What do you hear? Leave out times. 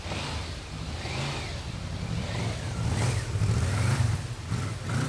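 Yamaha V-Max motorcycle's V4 engine running as the bike rides past close by and pulls away.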